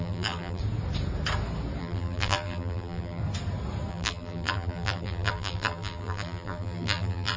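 Sharp metallic clicks and taps at irregular intervals, a little over one a second, over a steady low rumble: utensils knocking on a flat-top steel griddle.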